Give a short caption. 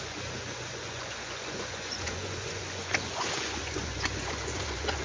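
Small hand pick chopping into waterlogged mud: a few sharp clicks and knocks over a steady trickle of water.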